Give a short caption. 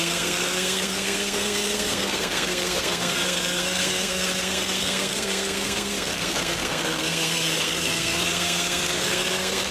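Rotax DD2 kart's 125cc two-stroke engine at racing speed, heard onboard: its pitch drops several times as the kart slows for corners and climbs again on the straights.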